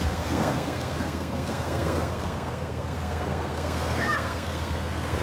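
Small waves breaking and washing up on a sandy beach, with wind on the microphone.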